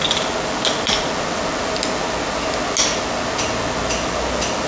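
Small metallic clicks of an 8mm wrench working the bleed screw loose on a hydraulic disc brake caliper. There are about eight short ticks at uneven spacing, the sharpest about three seconds in.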